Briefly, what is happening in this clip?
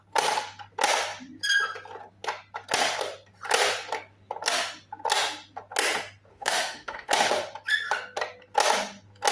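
Plastic pop-up toys clicking as their buttons are pressed, the spring-loaded figures snap up and are pushed back down.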